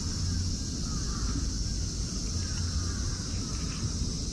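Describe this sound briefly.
Outdoor ambience: birds calling over and over in short sweeping calls, over a steady high hiss and a constant low rumble.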